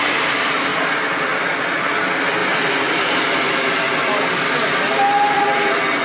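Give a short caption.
Steam locomotive venting steam.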